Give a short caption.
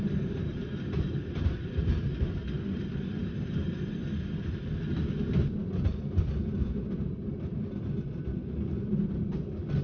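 Tram rolling along rails.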